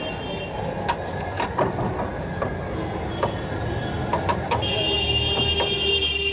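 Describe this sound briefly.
Road traffic: a steady engine and road rumble with a few sharp clicks.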